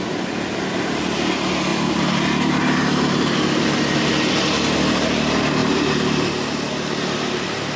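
A passing engine drone that swells over a few seconds, holds near the middle and slowly fades away.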